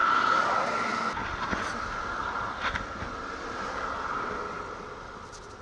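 A vehicle passing on the nearby road: a steady road noise that swells about half a second in and then slowly fades away.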